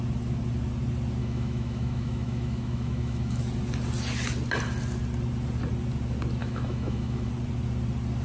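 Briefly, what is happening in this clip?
Protective film being peeled off a flexible clear plastic sheet.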